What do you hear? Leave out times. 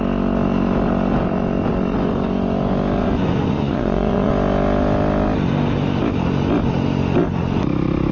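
Dirt bike engine running while riding, its note rising and falling with throttle and gear changes.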